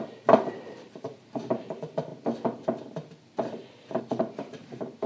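Raw chicken pieces being tossed and pressed by hand in breadcrumbs in a ceramic dish: a steady string of short crumbly rustles and soft taps against the dish, coming in quick runs.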